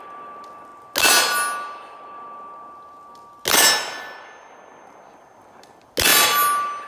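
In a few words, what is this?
pistol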